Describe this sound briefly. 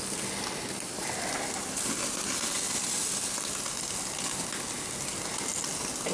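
Thin entrecote steaks sizzling on the grate of a hot charcoal barbecue: a steady hiss with scattered sharp pops and crackles.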